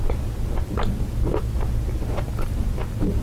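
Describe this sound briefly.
Close-miked chewing of a cookie pie, with many small crunches and crackles of its crisp crust.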